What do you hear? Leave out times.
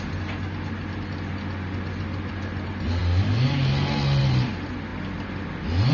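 Two-stroke chainsaw cutting into the base of a large tree trunk to fell it, heard through a window.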